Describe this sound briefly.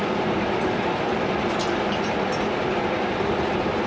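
Horizontal milling machine running with a steady mechanical drone from its gearing and drive.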